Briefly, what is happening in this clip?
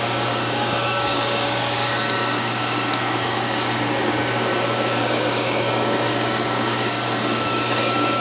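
iRobot Roomba robot vacuum starting a cleaning run: a short beep.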